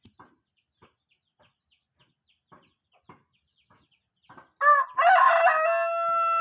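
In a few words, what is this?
rooster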